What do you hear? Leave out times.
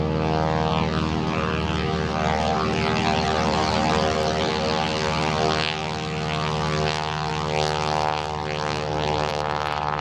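Vintage single-engine propeller airplane at full power on its takeoff roll, lifting off and climbing away.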